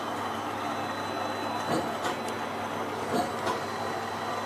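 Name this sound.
printing press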